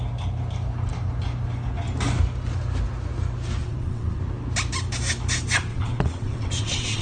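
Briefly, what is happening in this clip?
Shih Tzu puppies, about three and a half weeks old, squeaking as they crawl over one another on fleece bedding. Scattered rustles and clicks of handling run through it.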